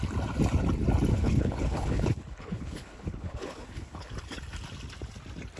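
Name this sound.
wind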